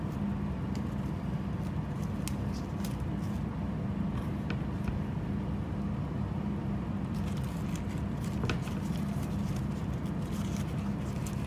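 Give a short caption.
Cooked zongzi's leaf wrapping being peeled open by hand.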